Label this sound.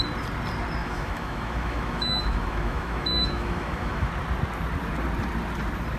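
air conditioner beep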